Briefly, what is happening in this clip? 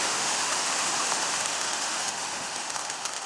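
A large flock of young racing pigeons released together from a transport truck's crates.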